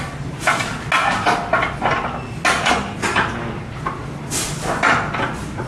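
Steel rebar being bent by hand with a lever on a bending bench, the bar and lever knocking against the bench's steel pins: a dozen or so sharp metallic clinks and clanks at an uneven pace, each ringing briefly.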